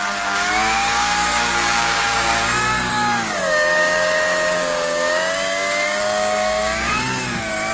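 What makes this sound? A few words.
model airplane motor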